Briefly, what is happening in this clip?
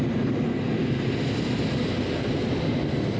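Fighter jet engines running on the airfield: a loud, steady jet noise.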